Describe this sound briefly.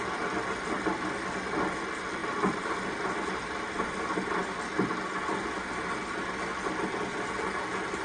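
Film projector running: a steady mechanical whir and hum, with a few sharp clicks at uneven intervals. The film's optical soundtrack is not being played, so only the machine is heard.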